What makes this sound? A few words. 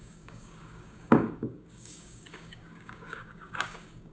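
button clicks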